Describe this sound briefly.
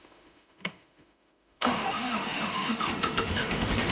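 After a few faint clicks.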